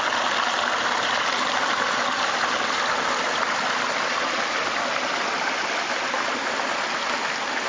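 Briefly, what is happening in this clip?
Small mountain stream cascading over rocks into a pool, heard up close as a loud, even rush of water.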